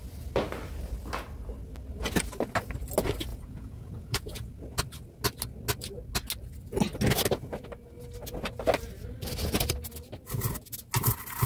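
Handling noise from a bass amplifier's circuit board being turned over and moved about on a workbench: many irregular clicks and knocks, with a sharp one at the very start and a dense cluster near the end.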